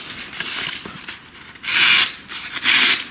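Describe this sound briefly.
Fällkniven F1 knife blade slicing through printer paper in a series of separate rasping strokes with short pauses between them. The paper partly tears rather than cutting cleanly.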